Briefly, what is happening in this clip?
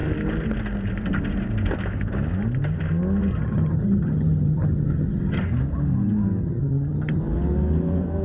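Demolition derby car's engine revving hard on a dirt oval, heard up close from on the car, its pitch rising and falling again and again as the driver gets on and off the throttle. Sharp rattles and knocks from the battered body break in throughout.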